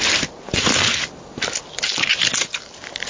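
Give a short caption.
Timberland boot soles stomping and grinding crushed orange pulp and peel into rough asphalt.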